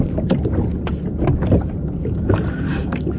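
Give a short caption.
Small waves lapping and slapping against a drifting jet ski's hull in irregular little knocks and splashes, over a low rumble of wind on the microphone.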